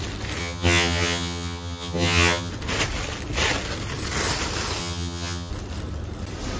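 Thin disposable plastic gloves crinkling and rustling in a series of short bursts as gloved hands press a sticky marshmallow-biscuit mixture in a dish; the rustling dies away about four and a half seconds in.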